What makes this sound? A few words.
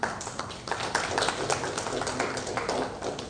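applause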